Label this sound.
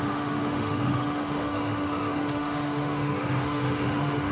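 machine hum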